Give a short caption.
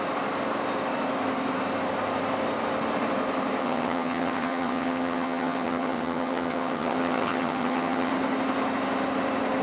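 WMW UPW 63 two-roll thread rolling machine running with a steady mechanical hum and a high hiss.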